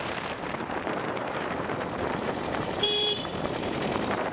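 Lombardini 325 cc diesel-engined Royal Enfield running on the road, with wind rush on the microphone. About two and a half seconds in comes one short horn beep.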